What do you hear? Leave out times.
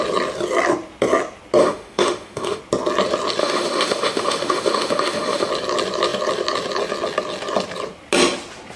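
A kitchen utensil stirring and scraping around a pot or bowl in steady strokes, broken by sharp knocks against the vessel.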